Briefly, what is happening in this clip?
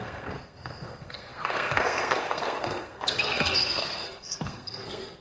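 Live sound of a basketball game in a sports hall: the ball bouncing on the court while players shout and call out indistinctly.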